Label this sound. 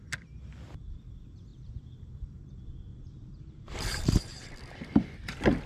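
fish splashing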